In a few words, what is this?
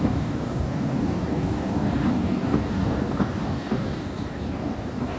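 steam train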